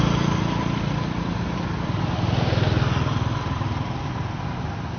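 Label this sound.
motor vehicle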